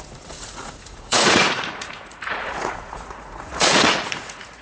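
Two rifle shots about two and a half seconds apart, each a sharp crack that trails off in an echo.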